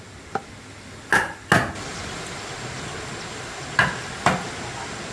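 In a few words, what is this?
wood knocking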